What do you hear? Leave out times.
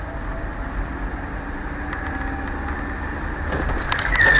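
Car engine and road noise heard from inside the cabin while driving in slow traffic, a steady low rumble.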